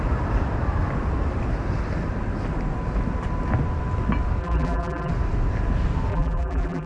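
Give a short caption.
City road traffic.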